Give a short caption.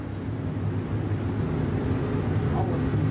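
A steady low hum.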